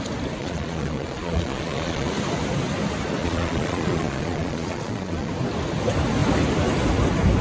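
Ocean waves washing against shoreline rocks, with wind buffeting the microphone: a steady rushing noise that swells a little near the end.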